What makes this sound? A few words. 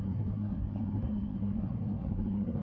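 motorcycle engine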